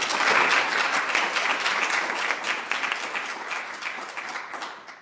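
Hall audience and panelists applauding, a dense patter of many hands clapping that dies away near the end.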